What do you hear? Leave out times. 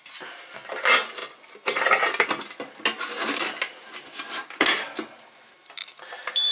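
Stainless steel US Army mess kit clinking and scraping as its pan and plate are pressed together and the folding handle is worked, with a string of sharp metal knocks, two of them louder.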